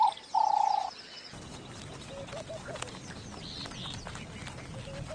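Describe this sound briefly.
Wild animal calls in the bush.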